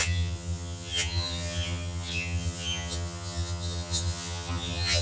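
Small birds chirping in short, scattered calls, with a couple of sharp clicks over a steady low background rumble.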